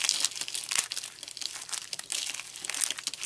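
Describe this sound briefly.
Blocks of gym chalk crushed and crumbled between the fingers: an irregular run of dry crackling and crunching with sharp snaps, pausing briefly now and then.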